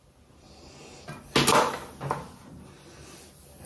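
Two brief knocks, a louder one about one and a half seconds in and a softer one just after, after a quiet start.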